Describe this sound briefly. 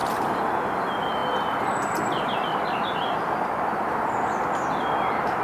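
Steady outdoor rushing noise with small birds chirping now and then.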